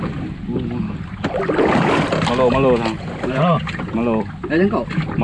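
Men's voices calling out in short exclamations over steady wind and sea noise, with a brief rush of noise about one and a half seconds in.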